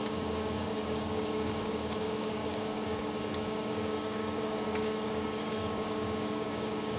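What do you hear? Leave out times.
Steady machine hum made up of several held tones.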